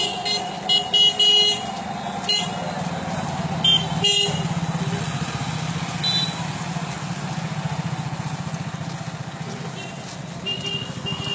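Vehicle horns tooting in short repeated blasts, several in quick succession about half a second in and more scattered later, over the steady hum of a running motorcycle or car engine.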